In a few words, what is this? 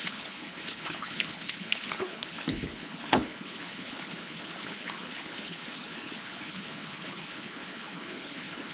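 mallet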